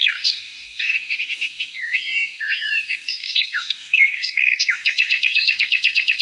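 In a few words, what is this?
bird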